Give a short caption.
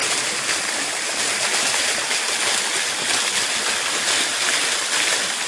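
Steady hiss of water falling and splashing into a pond, from a small fountain jet and the thin streams of a nearby cascade.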